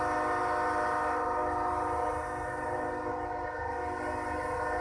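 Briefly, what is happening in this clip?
Diesel freight locomotive's air horn sounding as the train approaches: two long blasts, two short ones.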